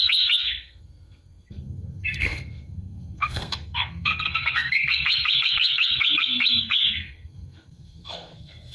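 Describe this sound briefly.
Olive-winged bulbul singing.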